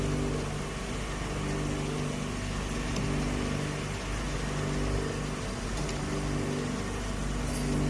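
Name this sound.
deep fryer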